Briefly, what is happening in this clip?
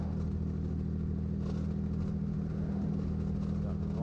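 Triumph Rocket III's inline three-cylinder engine running steadily at cruising speed, heard from the handlebars with wind noise over it. The engine note holds an even pitch and loudness throughout, with no revving or gear changes.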